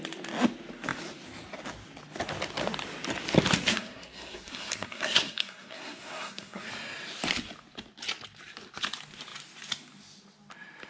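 Zippered carrying case of an Autek iFix 969 car scanner being unzipped and opened, followed by the paper user manual rustling and crinkling as it is handled. A sharp knock about three and a half seconds in is the loudest sound.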